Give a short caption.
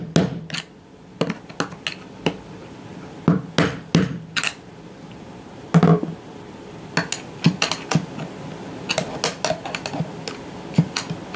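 Hammer blows on a long metal rod used as a drift through the bearing bore of the washing machine's plastic outer tub, trying to knock out a worn drum bearing. Sharp metallic knocks come in irregular runs.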